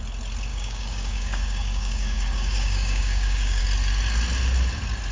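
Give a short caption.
Car engine running steadily with a deep rumble, growing gradually louder.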